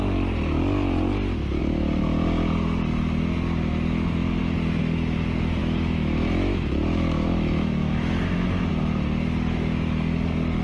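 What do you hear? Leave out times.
Dirt bike engine running hard under the rider, its revs rising and falling continually with the throttle.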